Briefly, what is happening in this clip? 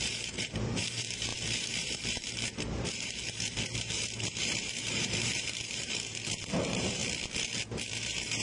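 Electric arc welding on the metal underside of a reefer container's gooseneck tunnel.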